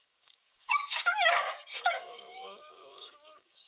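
A dog making a long, wavering whining vocalisation that starts suddenly about a second in, trails off, then starts again near the end: an insistent demand for attention.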